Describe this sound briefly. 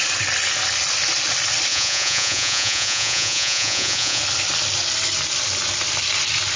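Rui (rohu) fish steaks sizzling in hot oil in a karahi, a loud steady hiss, with a steel spoon now and then knocking and scraping the pan as the pieces are turned.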